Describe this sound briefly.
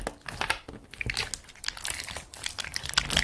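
Clear slime packed with small plastic star beads being stretched, squeezed and pressed by hand: irregular squishing and crackling with clicks from the beads.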